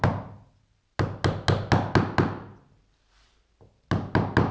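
Large mallet gently tapping a glued walnut handle into its slot in a wooden drawer front: short runs of light knocks, about four a second, with pauses between runs.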